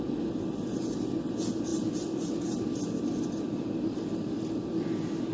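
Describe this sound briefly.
A steady low hum of background noise.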